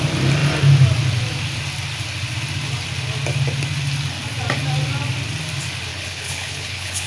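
Cubed potatoes frying in oil in a non-stick wok: a steady sizzle, with a few faint clicks.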